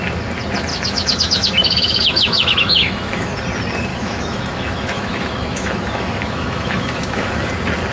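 A songbird sings one rapid trill of about twenty short high notes lasting about two seconds, over a steady outdoor background hiss.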